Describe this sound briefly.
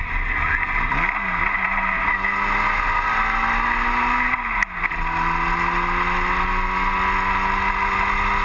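Onboard sound of a 1960 Cooper T-52 Formula Junior's engine at racing speed.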